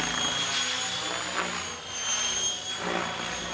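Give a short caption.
Radio-controlled model helicopter in flight: a steady high motor and rotor whine, with the rotor sound swelling and fading in waves as the helicopter passes to and fro.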